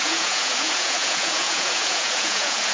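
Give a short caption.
Small waterfall and shallow rocky stream running steadily.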